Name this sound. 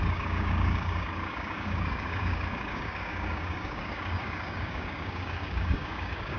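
backhoe loader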